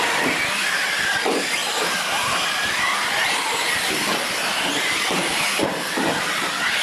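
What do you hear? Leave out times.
Several R/C trucks racing, their motors whining and rising and falling in pitch with the throttle over a steady hiss, with a few sharp knocks from the trucks hitting bumps or landing.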